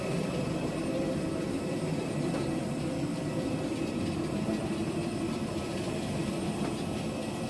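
Steady jet turbine noise of aircraft on the airport apron: a continuous low rumble with thin, steady high whining tones, and a few faint knocks.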